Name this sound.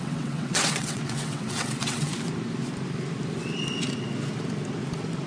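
dry leaves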